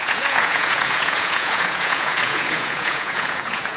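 Audience applauding: steady, dense clapping that breaks out at once and carries on throughout, with voices faintly beneath it.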